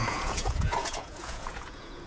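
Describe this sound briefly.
Power tool running steadily with a high whine.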